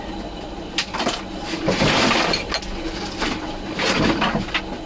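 Scattered light clicks and knocks, with a short rustle about two seconds in, over a faint steady hum.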